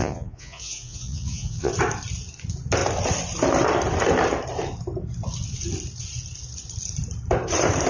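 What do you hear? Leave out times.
Dry slate pencil sticks clattering against each other and the cardboard box as hands scoop up handfuls and let them fall, in about three long bursts with a short one between.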